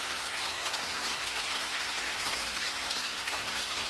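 Many koi fry splashing and churning the water surface as they crowd together, a steady patter of small splashes.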